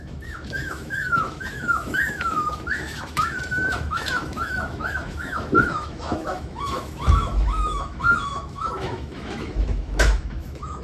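Bullmastiff puppy whining in a long string of short, high, bending cries, about three a second, which break off about nine seconds in and start again near the end. A few sharp knocks of play sound among them.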